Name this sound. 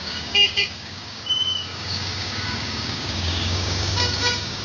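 traffic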